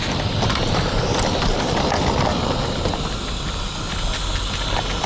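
A 16 mm scale live-steam garden-railway locomotive running close by with a steady hiss of steam, over a low rumble of wagon wheels on the track and scattered sharp clicks as the wheels pass over rail joints and points.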